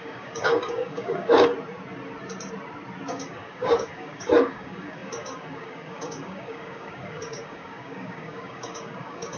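Scattered clicks of a computer mouse and keyboard. Four sharper clicks come in the first five seconds, then fainter ticks about once a second, over a faint steady hum.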